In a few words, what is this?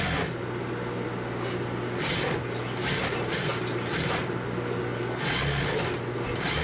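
sewing machine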